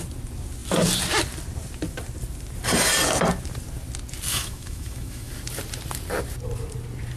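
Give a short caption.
Knife work on slabs of raw pork fat on a plastic cutting board: a few short scraping, tearing handling noises.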